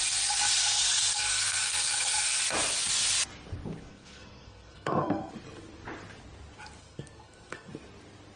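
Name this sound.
frying pan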